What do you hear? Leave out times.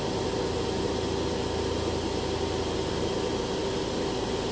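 Industrial dryer's burner and fans running steadily as it starts up and the burner reaches its run state: a constant machine hum with a few held tones.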